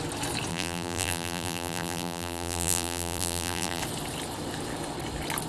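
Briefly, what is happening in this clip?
Water poured from one pot into a pot of soup, heard only faintly, with a few soft clicks.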